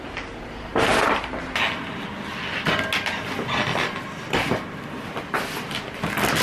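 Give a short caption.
Clear plastic sheeting crinkling and rustling in irregular bursts as it is pulled off a metal balcony railing and bunched up.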